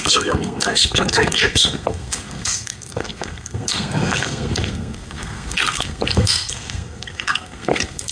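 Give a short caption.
Close-miked chewing and crunching of plantain chips, in irregular crisp crunches with wet mouth sounds, and fingers being licked.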